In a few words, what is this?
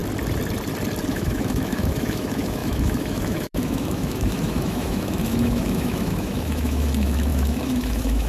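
fountain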